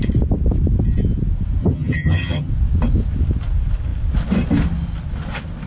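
Steel parts of a backhoe boom hydraulic cylinder clinking as the piston-and-rod assembly is handled and fed into the cylinder barrel. There are three sharp metallic clinks in the first two seconds, the one about two seconds in ringing longest, then fainter knocks, over a steady low rumble.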